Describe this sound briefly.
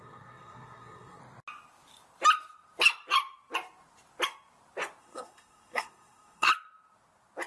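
Puppies barking.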